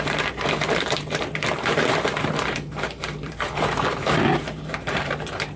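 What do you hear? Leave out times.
Plastic bag of brown sugar crinkling as it is handled and opened.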